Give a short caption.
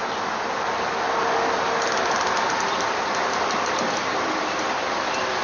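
Carp reel's free-spool clutch ticking as line is pulled off.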